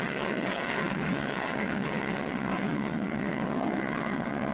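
Jet aircraft flying low overhead: loud, steady jet engine noise.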